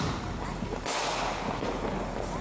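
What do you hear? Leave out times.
Fireworks going off.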